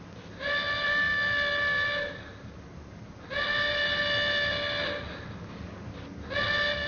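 Launch-site warning horn sounding in three long, steady blasts of about a second and a half each, repeating about every three seconds: the pre-launch alert during a missile countdown.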